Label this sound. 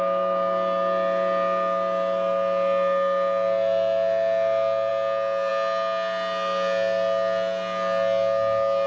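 warning siren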